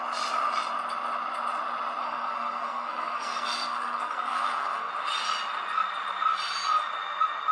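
H0-scale ÖBB 4020 S-Bahn model running, its ESU LokSound 5 decoder playing a 4020 running sound through the model's small speaker as a steady hum. Short high squeals come about four times, and there are scraping, rattling wheel-on-track noises with a quick run of clicks near the end.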